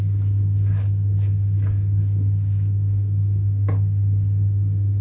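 A steady low hum, with a few faint scrapes and taps of a wooden spoon stirring spinach in a stainless steel pot; the clearest tap comes about four seconds in.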